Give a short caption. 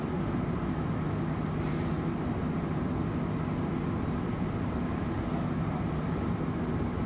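Rubber-tyred Montreal Metro train running at speed through a tunnel, heard from inside the car.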